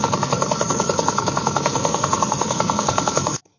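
Domestic sewing machine stitching a straight seam through layered cloth at a steady speed, with a rapid, even clatter of the needle mechanism that stops suddenly near the end.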